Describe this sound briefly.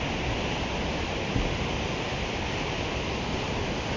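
River current rushing over and around boulders, a steady wash of moving water.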